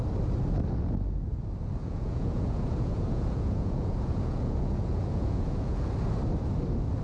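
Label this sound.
wind noise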